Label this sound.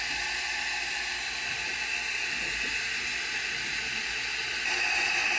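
electric kettle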